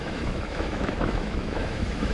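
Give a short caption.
Specialized Turbo Levo electric mountain bike ridden down a dirt trail, heard from an action camera mounted on the bike or rider. There is steady wind noise on the microphone, along with tyre and frame rattle.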